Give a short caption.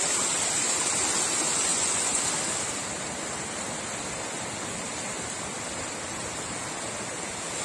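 Snowmelt-fed seasonal waterfall splashing over mossy rock ledges: a steady rush of falling water.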